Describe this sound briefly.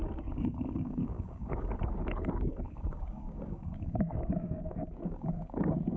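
Creek water heard through a submerged camera: a loud, muffled rushing and gurgling, with irregular knocks and bumps from a hand moving a fish about under the water.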